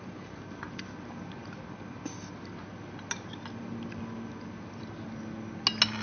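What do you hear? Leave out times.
Metal spoon and fork clinking and scraping against a ceramic plate while rice and broth are scooped up, in scattered sharp clicks over a steady low background hum.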